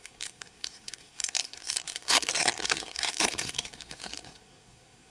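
A foil hockey card pack wrapper crinkling and tearing as it is ripped open, in a run of crackles that is densest about two to two and a half seconds in and dies away near the end.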